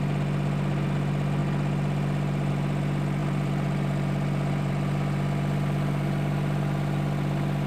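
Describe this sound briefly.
Gehl 1620 mini skid steer's Isuzu diesel engine running steadily.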